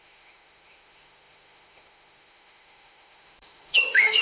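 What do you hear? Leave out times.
Bird-lure recording played from a sound machine.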